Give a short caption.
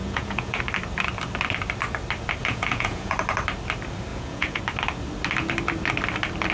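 Typing on a Preflow Archon AK74 full-size mechanical keyboard: fast, continuous runs of key clacks broken by short pauses between bursts.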